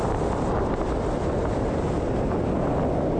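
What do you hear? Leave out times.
Wind rushing and buffeting over the microphone of a camera on a moving car, with road noise underneath.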